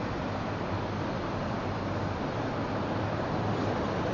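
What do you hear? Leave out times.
Jet engines of a taxiing airliner at low power.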